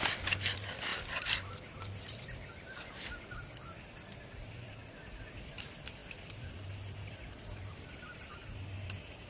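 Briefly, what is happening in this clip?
Steady high-pitched insect chorus.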